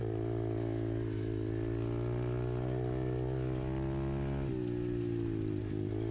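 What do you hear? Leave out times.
Dirt bike engine running under way on a gravel trail, its pitch rising and falling with the throttle, dipping and climbing again several times.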